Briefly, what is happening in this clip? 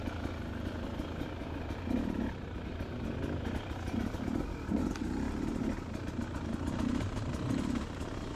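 Dirt bike engine running under varying throttle while riding, its pitch rising and falling.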